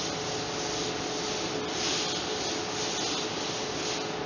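Chalkboard duster wiping chalk off a green board: soft rubbing swishes in repeated strokes, about two a second.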